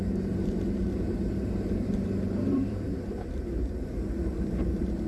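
Car engine and road rumble heard from a moving car, steady and low, with the engine note shifting about halfway through.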